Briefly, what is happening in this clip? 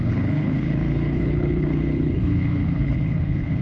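Harley-Davidson Forty-Eight's air-cooled 1200 cc V-twin running while the bike is ridden in town traffic.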